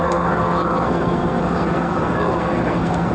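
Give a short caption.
A steady engine hum with voices murmuring in the background and a couple of brief clicks.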